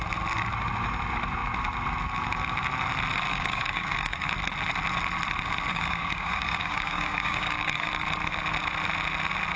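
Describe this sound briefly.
Racing kart engine running at full race pace, its revs climbing and falling again and again as the kart laps the track.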